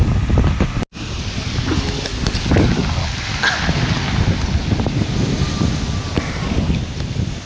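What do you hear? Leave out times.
Wind buffeting a small action-camera microphone in a storm, a heavy low rumble that swells and eases in gusts.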